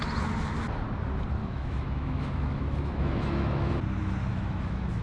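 A motor vehicle's engine running at a steady low rumble, with road-traffic noise around it.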